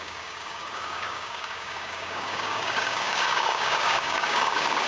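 1978 Cessna 172 Skyhawk's four-cylinder Lycoming engine and propeller, heard from inside the cockpit, getting louder about two and a half seconds in as the throttle is opened for the takeoff roll, then holding at the higher power.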